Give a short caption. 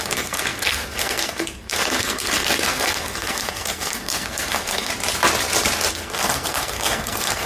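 Small clear plastic bags of diamond-painting drills crinkling and rustling as they are handled and unrolled from a bundle.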